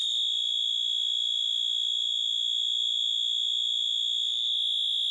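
Wheelock MT-24-LSM fire alarm horn sounding one steady, very loud, high-pitched continuous tone.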